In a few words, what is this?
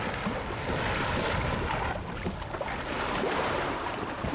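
sailboat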